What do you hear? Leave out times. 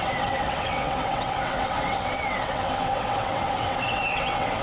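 Forest ambience.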